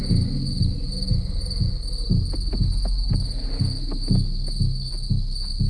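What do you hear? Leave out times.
Crickets chirring steadily.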